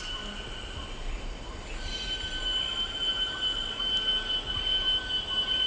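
Cicadas in a mangrove forest: a steady, high-pitched drone of several held tones, growing louder and fuller about two seconds in as more cicadas join, over a faint low rumble.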